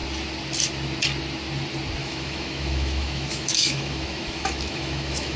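Crisp fried wafers being bitten and crunched close to the microphone: a few sharp crackling crunches, the loudest about three and a half seconds in, over a steady low hum.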